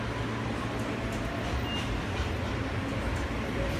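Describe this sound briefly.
R143 subway car heard from inside while running between stations: a steady rumble of wheels on rail.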